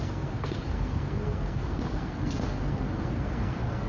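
Outdoor city background noise: a steady low rumble with a few short clicks scattered through it.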